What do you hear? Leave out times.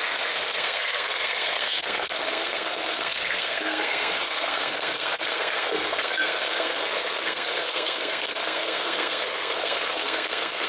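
Sliced carrots frying in oil in a large pot, with a steady sizzle. A wooden spoon stirs through them.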